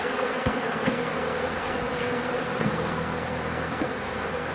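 Steady buzzing of a honeybee swarm of some 10,000 bees, freshly shaken into an open hive box, with a few light knocks in the first second or so.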